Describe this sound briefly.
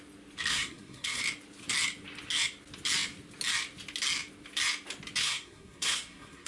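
Titanium STEEL HORDE QD-T quick-detach suppressor being twisted onto an AR-15's muzzle mount.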